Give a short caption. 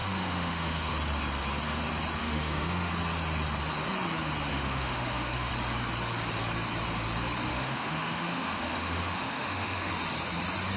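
Fiber laser engraving machine running a relief-engraving job on metal: a buzzing hum whose pitch glides slowly up and down as the beam is scanned, over a steady hiss.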